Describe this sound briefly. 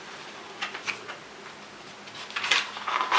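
Scattered clacks and knocks of hard plastic cat-toy track pieces being bumped and shifted, in several short clusters with quiet gaps between.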